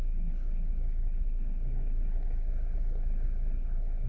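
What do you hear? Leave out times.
Steady low rumble of a vehicle's engine and running gear, heard from inside the vehicle.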